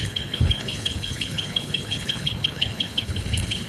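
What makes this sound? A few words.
animal call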